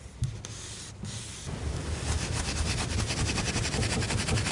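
Fingers rubbing dried glue off the joint of a rubber tea-cart tire strip: quiet, fast, even rubbing strokes that start about two seconds in and grow a little louder. Before that, near silence with one faint tap.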